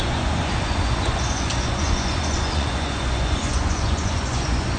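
Outdoor ambience: a steady low rumble, with faint high bird chirps near the middle and a thin, steady high tone lasting a few seconds.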